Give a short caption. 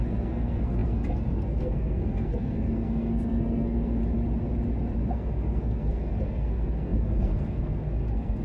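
Car engine and road noise heard from inside the cabin: a steady low rumble as the car creeps along in traffic.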